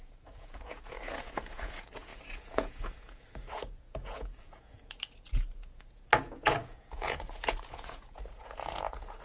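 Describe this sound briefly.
Hands tearing open foil trading-card pack wrappers, with many short rips and the crinkling of the wrappers and loose plastic wrap.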